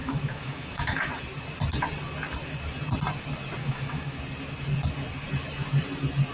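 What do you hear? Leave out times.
Computer mouse clicking.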